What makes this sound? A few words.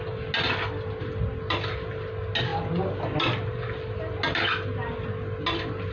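spatula on wok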